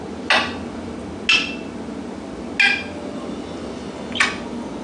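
African grey parrot making four sharp, clinking clicks, spaced a second or so apart.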